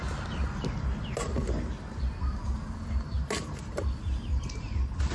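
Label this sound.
knock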